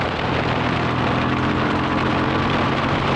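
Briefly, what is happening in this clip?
Freshly rebuilt BSA A65 Thunderbolt 650 cc parallel-twin engine pulling the bike along, its note rising slowly.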